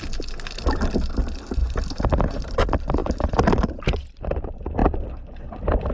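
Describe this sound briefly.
Underwater noise picked up by the camera's microphone: a continuous rushing, gurgling water sound with many small knocks and clicks scattered through it.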